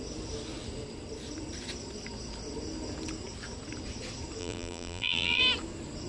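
Calico cat giving a single short meow about five seconds in, its pitch wavering slightly.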